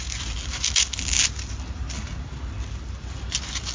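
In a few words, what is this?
floral foam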